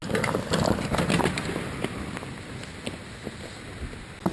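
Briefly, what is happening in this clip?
Fat bike ridden over a snowy trail, heard from the rider's on-board camera.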